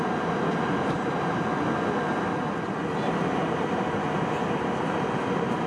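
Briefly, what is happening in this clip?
Airbus A321 cabin noise in cruise: a steady rush of airflow and engine hum.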